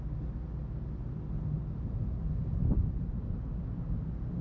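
Thunderstorm ambience: a steady low rumble with wind on the microphone, and one short, sharp thump about three seconds in.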